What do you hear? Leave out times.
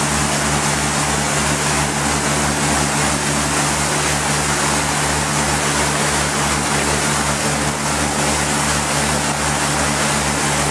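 Motorboat engine running steadily at cruising speed, heard from on board: a constant drone over the rush of the water churned up in its wake.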